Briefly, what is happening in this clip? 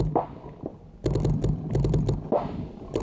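Paintball marker fire in rapid strings of shots.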